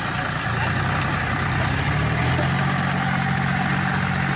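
John Deere 5105 tractor's three-cylinder diesel engine running as the tractor drives through deep mud. It grows louder about two seconds in, then holds a steady note.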